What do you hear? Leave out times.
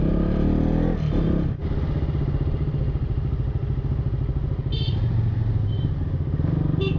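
Single-cylinder engine of a KTM Duke motorcycle running under way.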